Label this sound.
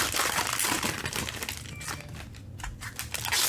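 foil wrapper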